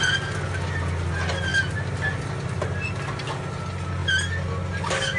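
Tractor engine running steadily under load while pulling a Horsch Terrano 4 FX tine cultivator through the soil, with scattered short clicks and knocks over the drone.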